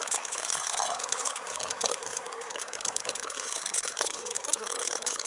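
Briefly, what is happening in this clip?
Xplorer Ambassador electric scooter riding along: its electric motor gives a steady whine holding nearly one pitch, over road and wind hiss. Scattered rattling clicks come from the scooter as it rolls over bumps.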